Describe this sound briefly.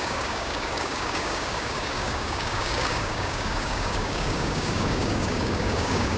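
Shallow, fast-flowing river rushing over rocks, a steady wash of water noise, with wind buffeting the microphone.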